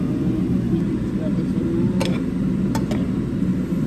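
Metal tongs clicking against a wok four times as noodles are tossed, over a steady low hum.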